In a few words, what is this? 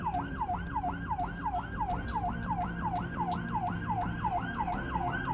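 siren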